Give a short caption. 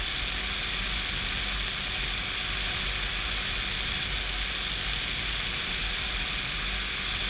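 Flex-wing microlight trike's engine and propeller running steadily at cruise power in flight, a constant drone mixed with wind rush on the open cockpit.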